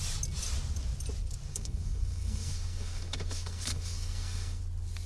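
Car running, heard from inside the cabin: a steady low rumble with scattered light clicks and rattles.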